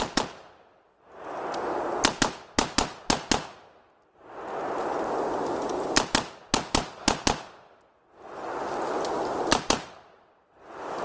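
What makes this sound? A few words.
gunshots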